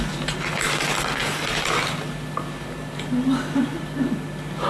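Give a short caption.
Paper envelope rustling and crackling as it is handled and opened by hand.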